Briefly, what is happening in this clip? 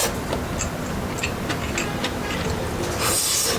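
Eating sounds: a man chewing a mouthful of egg fried rice, with small clicks from a metal spoon.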